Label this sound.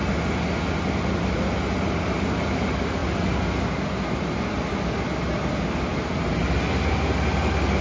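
diesel locomotive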